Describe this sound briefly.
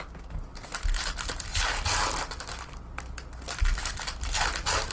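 Plastic wrap and trading-card pack wrappers being torn open and crumpled by hand, an irregular crinkling and tearing with a few sharper clicks and knocks.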